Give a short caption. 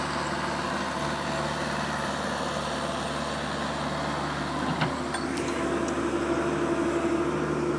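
Small excavator's engine running steadily.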